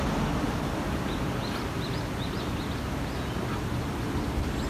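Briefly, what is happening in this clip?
Steady rumble of vehicle traffic.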